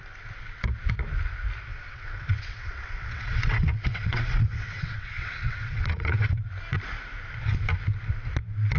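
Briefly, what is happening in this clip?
Ice hockey skates scraping and carving on rink ice, with many sharp clacks of sticks and puck, and low rumble from wind buffeting a helmet-mounted camera's microphone that swells with the skating.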